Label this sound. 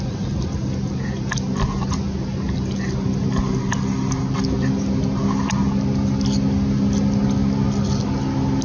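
engine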